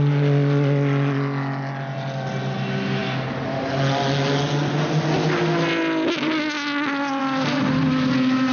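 Aston Martin V12 Vantage GT3's 6-litre V12 on an open exhaust, running loud at high revs on track. The pitch holds steady, dips about halfway through, then climbs in rising sweeps before levelling off.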